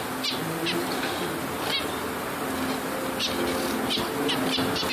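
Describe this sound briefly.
Zebra finches calling.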